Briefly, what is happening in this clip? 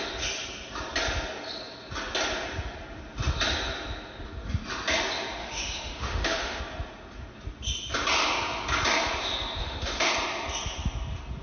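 Doubles squash rally: the ball cracks off racquets and court walls in quick, irregular succession, with the echo of a large court, heard through a TV speaker. The hits come in busy runs with short lulls between them.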